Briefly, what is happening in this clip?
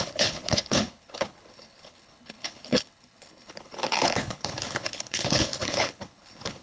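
Plastic VHS clamshell case being handled and opened, and the videocassette taken out and turned over: irregular clicks, knocks and rustling.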